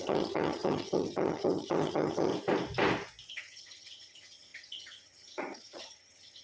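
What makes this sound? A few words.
kitchen knocking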